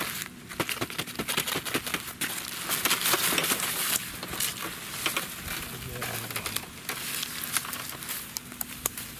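A woven plastic sack and a wire-mesh trap being handled, giving dense crinkling and rustling with many sharp crackles and clicks.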